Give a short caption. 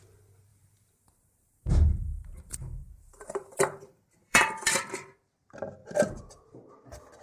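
Handling noise: scattered knocks and clatter of hard objects as a wooden board is moved about.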